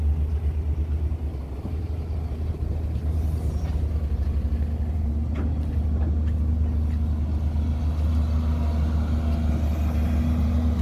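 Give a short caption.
Heavy diesel engines of a wheeled excavator and dump trucks running steadily, a deep low rumble.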